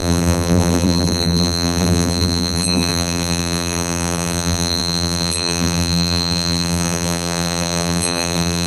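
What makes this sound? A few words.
thunderstorm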